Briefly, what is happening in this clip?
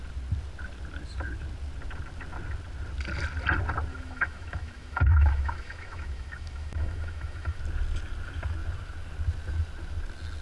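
Wind rumbling on the microphone of a kayak-mounted camera, with water and handling noises on the kayak.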